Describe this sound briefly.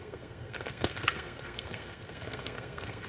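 A block of teal-dyed gym chalk snapped and crumbled by hand.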